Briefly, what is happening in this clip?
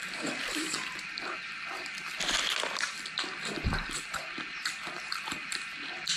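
Close, crisp crunching and chewing of crispy cicadas, bitten and chewed in irregular crunches.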